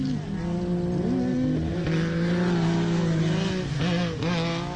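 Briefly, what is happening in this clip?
Side-by-side UTV engine revving hard as it races along a dirt track, its pitch climbing and dropping again and again through throttle and shifts.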